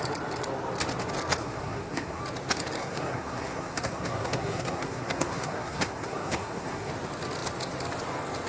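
Clay poker chips clicking together in irregular, sharp clicks as they are handled at the table, over a steady background hiss.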